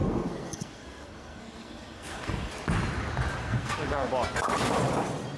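A short broadcast transition whoosh at the start, then a bowling ball rolling down the lane and striking pins about two and a half seconds in. The shot is a split conversion attempt that leaves one pin standing.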